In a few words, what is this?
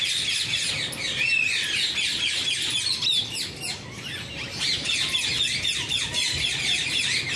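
parakeet flock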